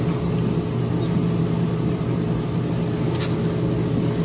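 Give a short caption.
Steady low mechanical hum over a faint hiss.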